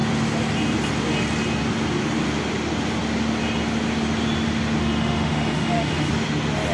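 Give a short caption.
A steady low engine hum over a continuous wash of outdoor traffic noise, with people talking in the background.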